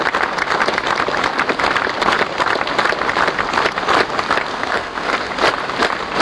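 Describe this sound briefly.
A large outdoor audience applauding.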